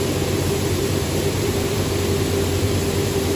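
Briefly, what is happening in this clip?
Steady industrial din of a plastic-recycling washing line running: electric motors, mixers and screw conveyors together, with a constant low hum and a steady higher tone under an even noise. It gets a little louder past the midpoint.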